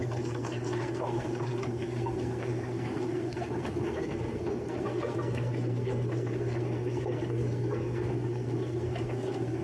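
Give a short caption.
Electrolux Essential Care top-load washing machine starting its cycle.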